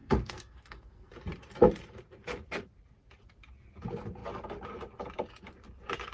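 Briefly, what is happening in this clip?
Cardboard doll box and its packaging being handled and shaken out.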